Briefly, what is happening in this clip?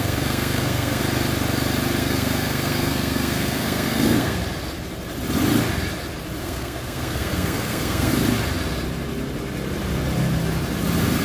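Single-cylinder four-stroke engine of a carbureted Honda Vario scooter fitted with a Honda Supra carburetor, running cold just after a hard start. It runs unevenly.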